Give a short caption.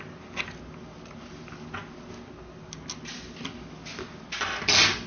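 Scattered small clicks, taps and scrapes of phone parts and tools being handled against the Xiaomi Mi 9T Pro's metal frame as the pop-up camera module and mainboard are fitted.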